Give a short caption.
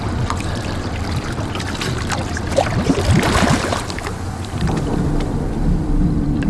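Water sloshing and splashing around a scuba diver at the surface as he goes under.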